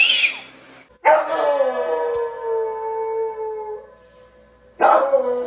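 A dog strikes the keys of an upright piano with its paws and howls along. Twice a sudden clash of notes sets off a long howl that sinks slightly in pitch, the first about one and a half seconds in and the second near the end, after a short loud sound just after the start.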